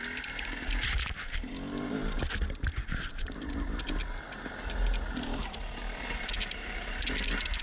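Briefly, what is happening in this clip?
Dirt bike engine revving up and down in bursts, heard from a handlebar-mounted camera.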